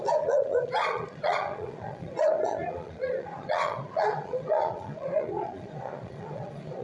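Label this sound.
dog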